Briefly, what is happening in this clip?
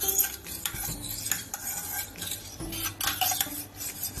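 Steel spoon scraping and clinking inside the stainless steel barrel of a murukku press as it is greased with oil, with irregular metal clicks and knocks as the press is turned in the hands.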